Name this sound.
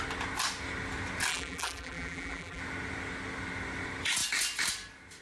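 airsoft rifle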